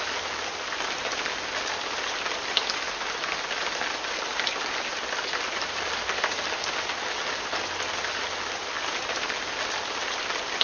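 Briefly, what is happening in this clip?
Steady rain falling, with scattered sharper drop impacts standing out now and then.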